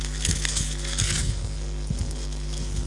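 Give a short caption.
Steady electrical mains hum.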